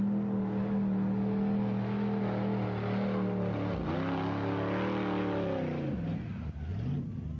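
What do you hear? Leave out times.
Mud-bog pickup truck engine held at high, steady revs while driving through a mud pit.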